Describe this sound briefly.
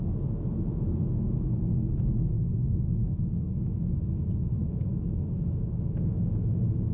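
The 2.0-litre N46 four-cylinder engine of a BMW E90 320i running steadily while the car drives, heard inside the cabin along with low road and tyre rumble, with small rises in engine pitch as the throttle changes.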